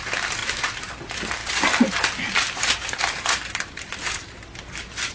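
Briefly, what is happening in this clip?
Small plastic bags of diamond-painting drills rustling and crinkling as they are handled and laid out over a plastic-covered canvas.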